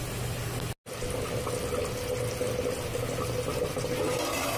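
Ivy gourd curry simmering gently over a low flame in a clay pot half-covered with a steel plate, with a steady bubbling. A brief scrape a little after four seconds as the steel plate lid is taken hold of with a cloth.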